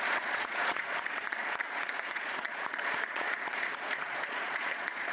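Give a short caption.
Applause from a room of people, a dense steady patter of many hands clapping.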